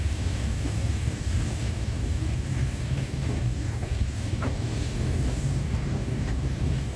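Gusty wind blowing on the microphone: a steady low rumble with an even hiss above it, and a few faint ticks.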